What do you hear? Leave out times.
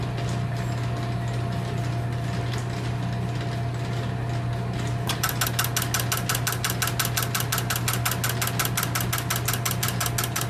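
Electromechanical panel-type telephone switching equipment: a steady hum.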